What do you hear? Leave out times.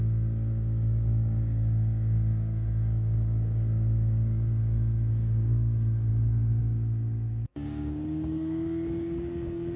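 Mariner two-stroke outboard motor running steadily at speed, with the rush of water and wind from the boat.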